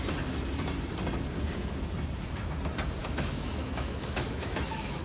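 Freight cars of a passing train rolling by at close range: a steady heavy rumble with irregular sharp clacks as the wheels pass over rail joints.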